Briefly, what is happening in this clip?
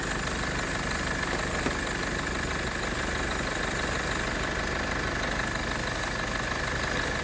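Diesel engine idling steadily, with a constant high-pitched whine running along with it.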